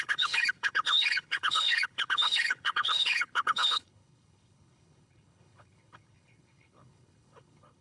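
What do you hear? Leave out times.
Grey francolin calling.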